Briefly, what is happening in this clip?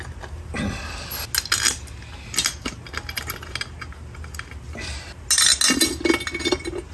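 Scattered light metallic clinks and taps of screws being set by hand into a chrome cam cover on a Harley-Davidson Twin Cam 96 engine.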